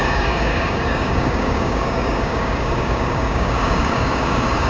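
Glassworking bench torch flame burning with a steady hiss while a glass rod is heated in it.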